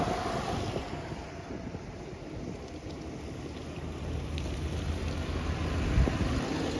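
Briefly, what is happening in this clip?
A John Deere tractor's diesel engine approaching and driving close past.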